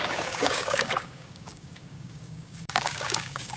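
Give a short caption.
Chunks of red dirt crumbled by hand over water: crumbs and wet clumps pour, splash and trickle into the water with sloshing and a crackly crunch.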